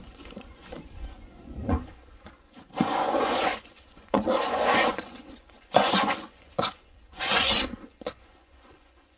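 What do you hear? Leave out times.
Scraping and rustling of gear being handled in and around a snow-covered car's open rear hatch, with a couple of sharp knocks.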